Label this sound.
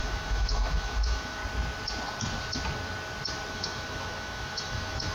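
computer mouse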